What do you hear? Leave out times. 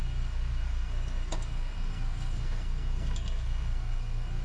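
A boat's engine running steadily under way, a continuous low drone with a few faint clicks over it.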